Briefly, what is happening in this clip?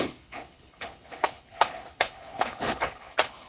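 Two cats eating rice off a plate.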